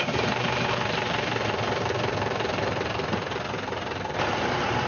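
Diesel engine of a skip lorry running steadily close by, with a change in its sound about four seconds in.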